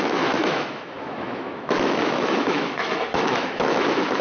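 Aerial fireworks bursting: a dense crackle of burst stars, then from about two seconds in a run of sharp bangs over continuous crackling.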